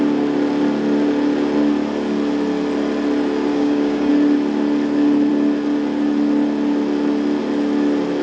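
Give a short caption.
A boat's outboard motor running steadily at a constant speed, giving an even hum that neither rises nor falls.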